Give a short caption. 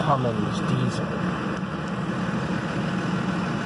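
Engine and road noise of a 2006 Ford Mustang's 4.0 V6, in short clips cut together. It opens with a steady low hum.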